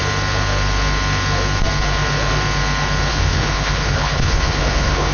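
Steady low electrical hum, with two sharp knocks about two and a half seconds apart that are the loudest sounds.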